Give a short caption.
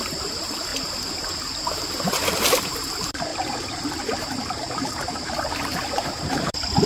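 Water trickling and running, under a steady high-pitched insect chorus.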